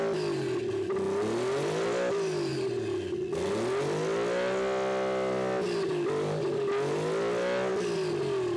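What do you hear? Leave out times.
Toyota 1JZ-GTE VVT-i turbocharged straight-six running on its first start after fresh ECU wiring.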